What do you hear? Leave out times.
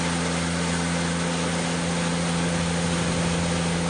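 Polaris Brutus diesel utility vehicle's engine running at a steady high speed under load, driving a front-mounted PTO rotary broom that sweeps snow.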